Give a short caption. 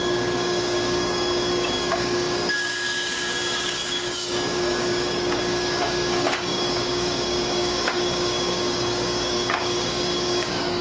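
Table saw running steadily with a 7¼-inch, 24-tooth thin-kerf circular saw blade, crosscutting pallet-wood boards.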